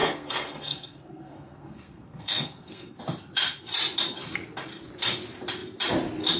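A spoon clinking and scraping on a ceramic plate as roasted peanuts are tipped into the cup of an electric grinder: a string of separate sharp clinks, many with a short ring. A faint low hum comes in near the end.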